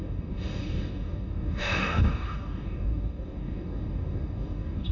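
A woman breathing audibly: a soft breath in about half a second in, then a heavier breath out about two seconds in, like a sigh, over the steady low hum of a car cabin.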